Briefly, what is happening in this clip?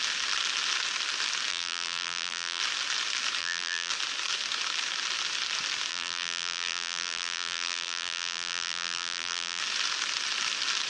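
Swollen creek in flood, brown water rushing fast past the banks and under a bridge, giving a steady, dense hiss.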